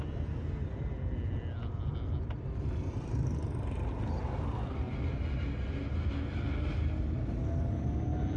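Car engine and road noise heard from inside the cabin of a small, older car on the move; the engine note rises steadily over the last few seconds as the car speeds up.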